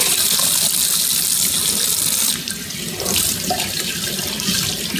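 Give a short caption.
Kitchen faucet running into a stainless steel sink.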